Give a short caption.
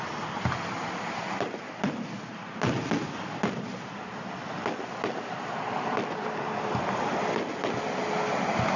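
Fireworks display.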